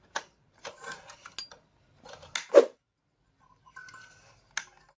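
Clicks and knocks of hands working an Nvidia Quadro FX380 low-profile graphics card loose from its slot inside an open desktop PC case. The sharp handling sounds are irregular, with the loudest knock about three seconds in.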